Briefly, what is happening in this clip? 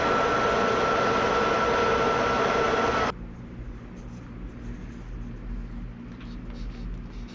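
Martin metal lathe running at speed during a light finishing pass on a steel bar, with a steady whine over the machine noise.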